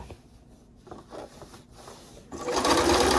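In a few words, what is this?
sewing machine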